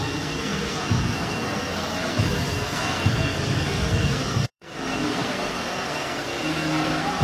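Steady gym room noise: a broad hum with faint voices mixed in, broken by a brief dropout a little over halfway through.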